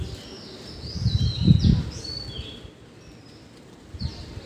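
Several birds chirping and calling in quick, short notes that slide in pitch, with brief low rumbles about a second or two in.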